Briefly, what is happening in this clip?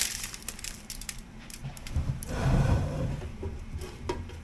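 A thin plastic bag crinkling and rustling as a pork chop is shaken and worked around inside it in dry breading mix.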